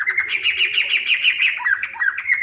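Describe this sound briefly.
Black-throated laughingthrush singing: a few short notes.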